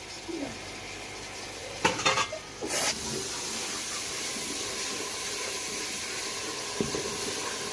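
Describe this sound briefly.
Chopped tomatoes tipped into hot ghee and spices in an aluminium pressure-cooker pot.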